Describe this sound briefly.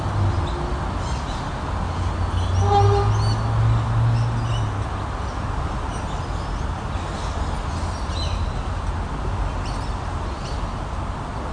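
Railway-station background: a low rumble that swells and fades a few times.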